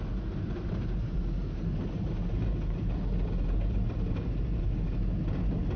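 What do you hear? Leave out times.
Vehicle driving over rough stubble-field ground, heard from inside the cab.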